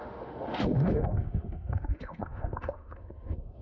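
Ocean wave washing over a camera held at the water's surface: a loud rush of water about a second in, then water splashing and sloshing against the lens.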